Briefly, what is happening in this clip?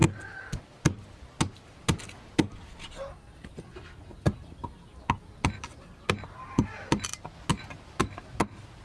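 Meat cleaver chopping pork leg and trotters into pieces on a round wooden chopping block.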